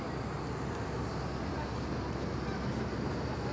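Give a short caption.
Steady cabin noise of a moving passenger vehicle: an even drone with a low hum underneath, holding at one level throughout.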